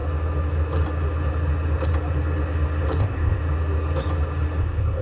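Steady low hum with short sharp clicks about once a second as the lathe's dividing plate is indexed round, hole by hole.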